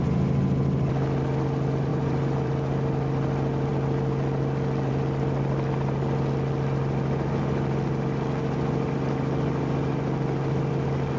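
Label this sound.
engine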